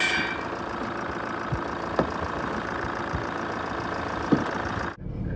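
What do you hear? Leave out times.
Motorhome engine idling steadily.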